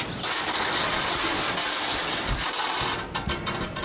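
Long metal skewers clicking and scraping as marinated chicken pieces are handled over a steel bowl and pushed onto them. The rasping, clicking noise is densest for the first three seconds, then quieter.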